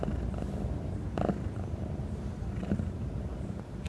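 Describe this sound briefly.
Domestic cat purring softly and steadily while being stroked.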